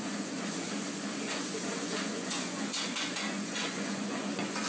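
Eatery background: a steady low hum with dish and cutlery clatter, and a cluster of short sharp clinks and rustles about halfway through.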